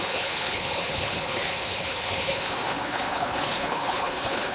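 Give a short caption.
A steady mechanical hum runs throughout.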